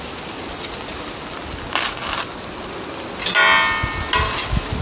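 A metal utensil clinks against the steel plancha with one sharp, briefly ringing strike past the middle, then two lighter clicks and a few soft knocks, over a faint steady hiss.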